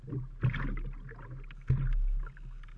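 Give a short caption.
Waves slapping against the hull of a small boat, with irregular low thumps and many sharp knocks and rattles as the boat rocks.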